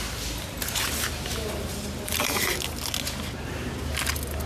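Scattered light clicks and crinkly rustling over a low steady background hum, with the sharpest click about two and a half seconds in.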